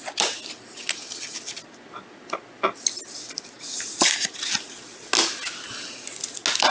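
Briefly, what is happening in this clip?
Trading card packs being opened and cards handled: irregular sharp clicks and short bursts of ripping and crinkling wrapper.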